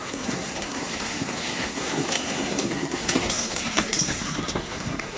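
DIY electric go-kart rattling over rough grass and gravel, with a run of knocks and a metallic clank about three and a half seconds in. The riders think a stick came up and hit the drive chain, or the kart hit a stump or rock.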